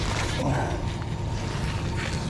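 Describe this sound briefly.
Gloved hands fiddling with a baitcasting reel to clear a tangle in braided line: soft rustling and a few light clicks over a steady low hum.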